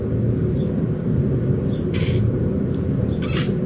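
A person blowing hard through a pierced raw egg, forcing the white and yolk out of the hole into a glass bowl: a steady muffled blowing with two short sputtering spurts, one about halfway through and one near the end.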